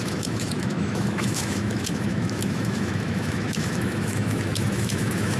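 Scattered sharp clicks and light knocks at irregular intervals, over a steady low hum.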